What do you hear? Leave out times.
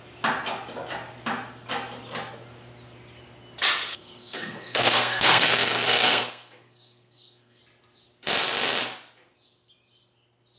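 Electric arc welding on a steel-tube frame.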